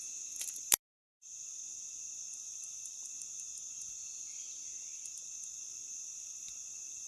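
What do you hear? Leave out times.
Insects buzzing in a steady, continuous high-pitched chorus.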